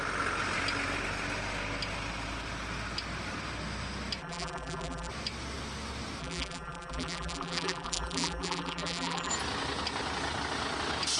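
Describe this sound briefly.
Road vehicle engines running and passing at a level crossing, a steady rumble with hiss.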